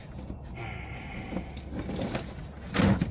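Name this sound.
knock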